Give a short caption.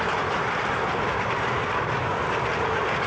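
Freight train's boxcars and tank cars rolling steadily past, steel wheels clicking over the rail joints.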